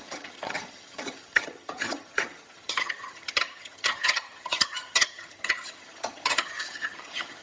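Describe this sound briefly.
Utensils scraping and knocking against a metal kadai as thick ground masala paste is stirred into frying vegetables, over a low steady sizzle.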